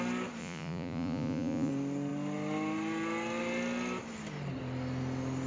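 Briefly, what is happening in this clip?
Single-turbo VQ35HR V6 accelerating hard.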